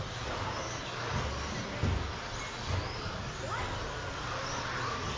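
A pack of radio-controlled stadium trucks racing: motors whining up and down in pitch as they accelerate and brake, over a steady noise of tyres on the carpet track, with a few dull thumps near the middle.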